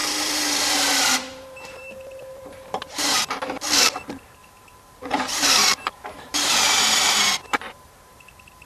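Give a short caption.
HYTORC Lion battery torque gun tightening nuts to set torques, from 50 up to 200 foot-pounds.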